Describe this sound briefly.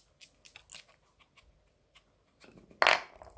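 Wooden pegs of an AniOne dog-puzzle board clicking and knocking against the board as a dog noses them out of their holes.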